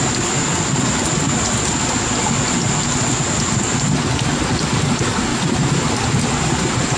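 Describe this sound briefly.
Water drops falling steadily onto wet leaves and rock: a dense, even patter with scattered single drips.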